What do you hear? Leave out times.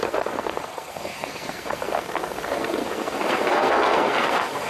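Wind buffeting the microphone, a rough rushing noise that swells and drops, with a few abrupt changes where the footage cuts.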